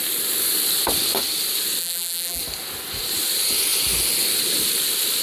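Meat and diced bell peppers sizzling and frying in a large plough-disc paella pan, a steady high hiss. Two sharp clicks about half a second in.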